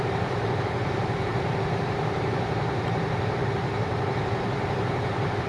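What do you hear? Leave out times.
Fire department ladder truck's diesel engine idling steadily.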